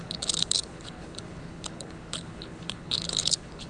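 Poker chips clicking as a player handles them at the table, in two short flurries, about half a second in and again about three seconds in, with a few single ticks between over a low steady hum.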